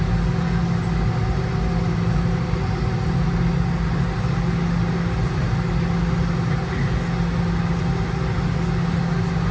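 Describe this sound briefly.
Steady cabin drone of a Boeing 717 taxiing with its Rolls-Royce BR715 engines at idle: an even low hum with a few faint steady tones above it.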